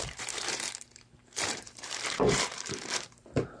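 Clear plastic bag crinkling as a USB Type-C cable is unwrapped from it, in two bursts with a short click near the end.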